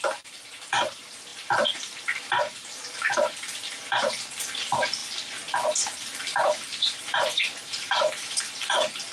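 Basting in a frying pan: hot fat spooned over the food, heard as short, irregular spits and splashes about one or two a second, with the odd tap of the spoon on the pan.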